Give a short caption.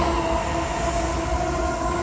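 A passing train.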